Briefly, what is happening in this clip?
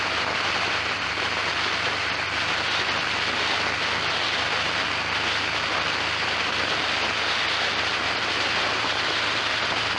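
Steady rushing hiss of wind and road noise from a vehicle on the move.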